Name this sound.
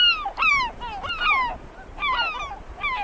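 birds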